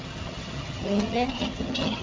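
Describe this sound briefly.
Shrimp sizzling in hot oil in a metal wok while a metal spoon scrapes along the pan scooping them out.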